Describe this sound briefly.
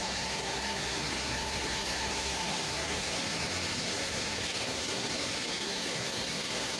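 Waterfall rushing: a loud, steady roar of falling water, with a few faint high held tones over it now and then.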